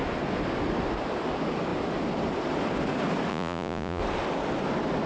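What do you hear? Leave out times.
Ocean surf breaking and washing up the beach.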